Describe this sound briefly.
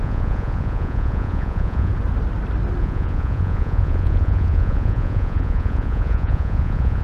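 Wind on the microphone: a steady low rumbling noise.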